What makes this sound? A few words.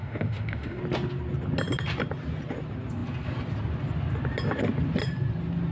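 metal clinks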